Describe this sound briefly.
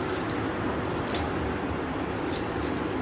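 Metal canning rings and thin crafting wire being handled, with a handful of sharp light clicks spread through, over a steady background hiss.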